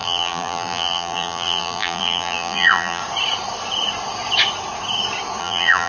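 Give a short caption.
Natural ambience of insects: a steady high-pitched buzz with a rapidly pulsing chirp.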